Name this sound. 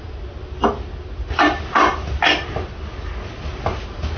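thermos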